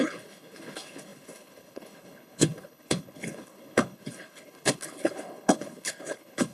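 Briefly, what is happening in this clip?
A long digging bar driven repeatedly into stony ground.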